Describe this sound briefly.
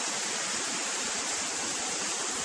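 Irrigation water rushing steadily down a waste gate and along a ditch, a continuous hiss: excess water being spilled back toward the canal.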